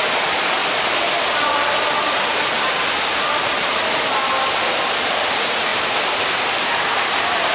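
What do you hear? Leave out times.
Steady rushing of the Cloud Forest dome's tall indoor waterfall, heard at a distance, with faint voices of other people now and then.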